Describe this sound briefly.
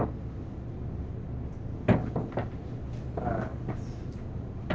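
Classroom room noise: a scattered handful of short, sharp knocks and bumps, about half a dozen, over a steady low electrical hum.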